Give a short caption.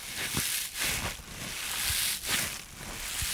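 Scouring sponge scraped and rubbed close to a Blue Yeti microphone, in dense scratchy strokes.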